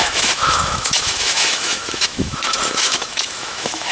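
Irregular crunches and scrapes of boots, knees and crutch tips biting into firm, hard-packed snow while climbing a steep slope on all fours with forearm crutches.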